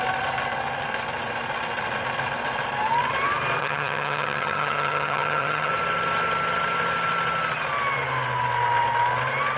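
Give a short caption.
Electric fishing-line spooling machine running, winding braided line onto a spinning reel's spool.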